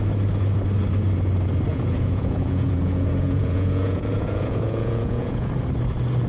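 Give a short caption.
Suzuki GSX-S1000's inline-four engine running under way, heard onboard over a steady rush of wind and road noise.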